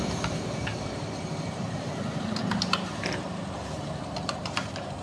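Scattered single clicks of a computer mouse and keyboard, a few each second at most, over a faint low steady hum.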